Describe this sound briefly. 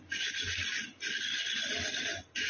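Toothbrush bristles scrubbing a burnt, wet area of an inverter air conditioner's circuit board, cleaning off the soot left by a short circuit.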